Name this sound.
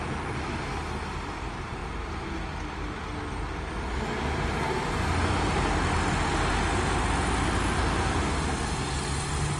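bulldozer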